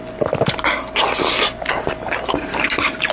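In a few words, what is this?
eating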